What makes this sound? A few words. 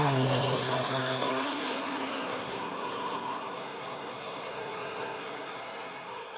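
rally car engine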